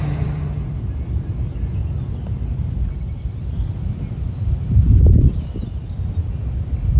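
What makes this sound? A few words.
outdoor ambience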